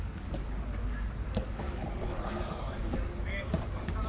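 Football being kicked on an artificial-turf pitch: about three sharp thuds of the ball, with players' voices calling in the background.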